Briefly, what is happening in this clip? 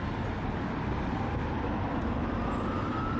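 Road traffic: cars and buses passing close by, with a steady wash of engine and tyre noise and low engine rumble swelling and fading as vehicles go past.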